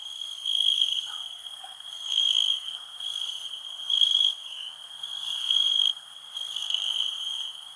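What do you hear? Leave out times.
Night-time chorus of calling frogs and insects.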